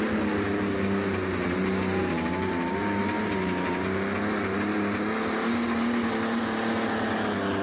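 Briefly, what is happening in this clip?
Deutz-Fahr 'Warrior' diesel pulling tractor running at full power through a pull.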